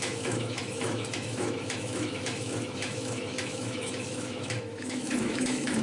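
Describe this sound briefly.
Milling machine running steadily, with frequent light metallic clicks and rattles.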